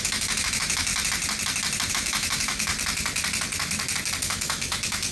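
Rapid, even rattling at roughly nine strokes a second, started abruptly and stopped after about five and a half seconds: a sound trigger made at a horse to teach it to stay calm and lower its head at the noise.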